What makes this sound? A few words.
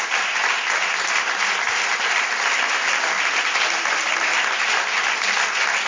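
applause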